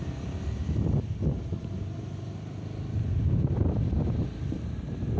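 Motorcycle engine running while riding, with wind buffeting the microphone.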